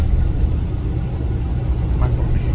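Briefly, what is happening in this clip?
Steady low rumble of a coach bus heard from inside the passenger cabin, with faint voices in the background.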